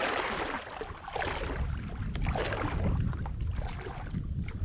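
Water sloshing and splashing in irregular bursts as someone moves through swamp water, with a low wind rumble on the microphone.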